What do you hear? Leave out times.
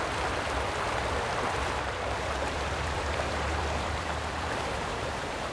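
Fast, turbulent floodwater rushing.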